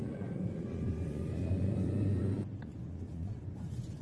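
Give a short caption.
Car engine and road rumble heard from inside a moving car. The engine's pitch climbs slowly as the car accelerates.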